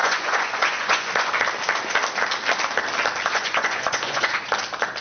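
Audience applauding, a dense patter of many hands clapping that stops fairly suddenly near the end.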